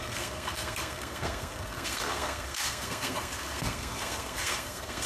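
Ground beef sizzling in a frying pan, with a few sharp, irregular clicks and knocks from utensils against the pan. The loudest knocks come near the middle.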